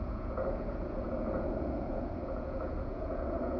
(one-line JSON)
{"title": "Autobahn bridge, Köln, Deutschland - railing vibrations", "date": "2017-08-16 16:10:00", "description": "mics attached to a different structure\n(Sony PCM D50, DIY contact mics)", "latitude": "50.90", "longitude": "6.99", "altitude": "53", "timezone": "Europe/Berlin"}